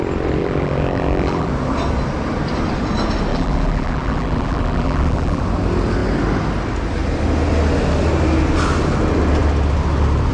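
Steady wind and road noise from a mountain bike riding along a paved road, heaviest as a low rumble, with traffic noise behind it. The rumble grows a little louder over the last few seconds, and there is a brief click about eight and a half seconds in.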